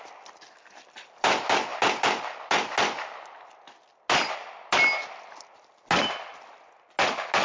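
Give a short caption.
Rapid fire from a 9mm STI DVC Open pistol.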